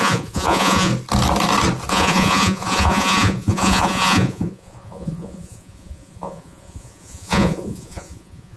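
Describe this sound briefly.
A kitchen knife chopping onion on a wooden cutting board.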